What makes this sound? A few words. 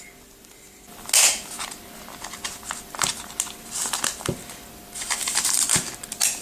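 plastic bag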